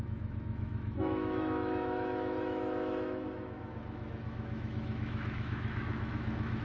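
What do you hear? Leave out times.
Two GE Evolution-series (GEVO) diesel locomotives working at full throttle up a grade, a steady low diesel drone that grows louder as the train nears.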